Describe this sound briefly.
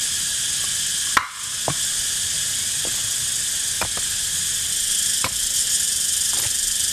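Steady high-pitched chorus of forest insects, with scattered sharp knocks of a knife splitting a stick into kindling on a wooden log.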